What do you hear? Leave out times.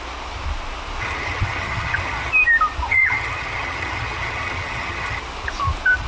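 Moho (Hawaiian ʻōʻō) singing.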